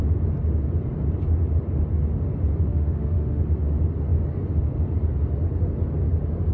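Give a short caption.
Steady cabin noise in an Airbus A320 climbing out after takeoff: a deep, even drone of the jet engines and airflow past the fuselage, heard from a seat over the wing.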